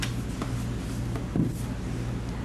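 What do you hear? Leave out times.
A cardboard mini-helmet box being handled and lifted off a table.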